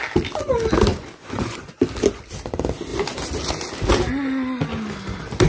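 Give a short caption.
Crumpled packing paper rustling and crinkling inside a cardboard box, with a few sharp knocks.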